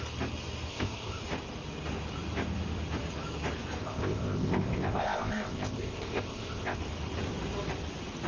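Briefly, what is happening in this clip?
Inside a 1999 NovaBus RTS transit bus under way: a steady low engine drone, with constant rattles and clicks from the body and fittings.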